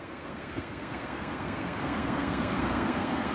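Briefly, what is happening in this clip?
Heavy storm surf on the Black Sea, breaking and washing up a pebble beach.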